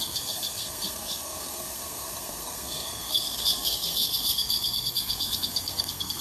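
16mm-scale Roundhouse Double Fairlie live-steam locomotive running with quick, even exhaust chuffs over a steam hiss. The beats fade for a moment around the middle, then come back louder.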